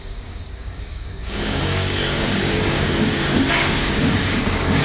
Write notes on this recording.
Being renovated house, Binaural recordings+Zoom H4n +Contact Mic.